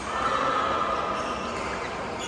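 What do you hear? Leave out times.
Badminton rally on an indoor court.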